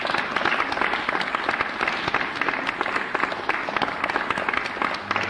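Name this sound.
applause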